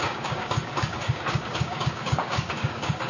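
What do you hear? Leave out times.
Engine powering a band sawmill running steadily with a regular low pulse, with no cut being made.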